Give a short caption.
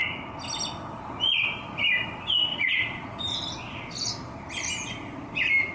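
Songbird singing.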